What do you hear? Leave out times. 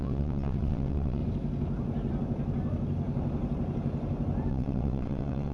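Boat engine running steadily at low speed, a continuous low droning hum.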